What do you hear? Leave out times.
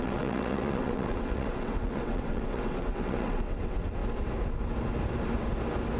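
Diesel engine of a digger derrick truck running steadily to power the hydraulics while the Telelect Commander 6000 boom is slowly worked.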